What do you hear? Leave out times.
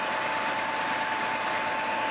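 An engine idling steadily, with a constant high-pitched whine over it.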